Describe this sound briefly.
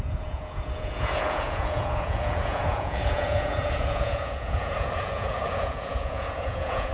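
British Airways Airbus A320neo on final approach, its twin turbofan engines running over a steady low rumble.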